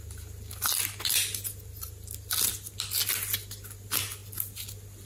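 Glossy slime and soft clay handled by hand, giving a scatter of sharp sticky crackles and pops, loudest about half a second in, over a steady low hum.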